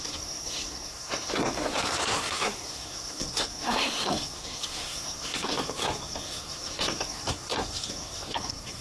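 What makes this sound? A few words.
bamboo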